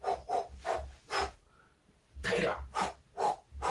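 A person making a run of about eight short, breathy vocal noises, like sniffs or stifled snickers. Four come close together, then the loudest follows after a short gap, then three more.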